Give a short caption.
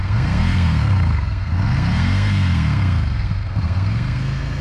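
2017 Ducati Scrambler Cafe Racer's 803 cc air-cooled L-twin, standing still and revved in about five throttle blips. Each blip rises in pitch and falls back to idle.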